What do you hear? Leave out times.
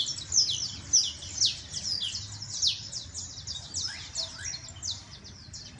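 Saffron finch (canario criollo) singing.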